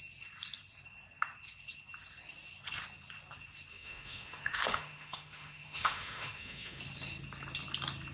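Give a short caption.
Dry leaves crackling and rustling as monkeys move and forage on leaf-strewn ground.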